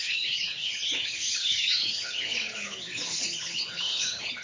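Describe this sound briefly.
Many caged songbirds in a singing contest, all singing at once: a dense, overlapping mix of quick whistles, chirps and trills.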